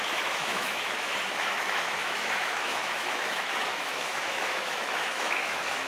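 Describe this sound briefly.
Audience applauding, breaking out suddenly and holding at a steady level.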